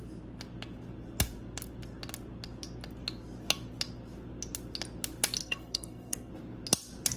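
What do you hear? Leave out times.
Cooking oil heating in an enamelled pan.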